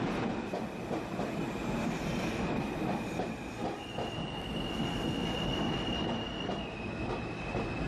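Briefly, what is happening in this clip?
New York City subway trains running through an open-cut station: wheels rumbling and clacking rapidly over rail joints, with a high wheel squeal that comes and goes.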